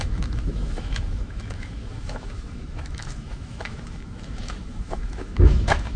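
Footsteps on gritty asphalt: scattered small crunches and clicks over a steady low rumble, with one low thump about five seconds in.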